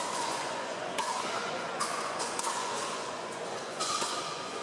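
Pickleball rally: paddles hitting the hard plastic ball, several sharp pops about a second apart, echoing in a large gym hall.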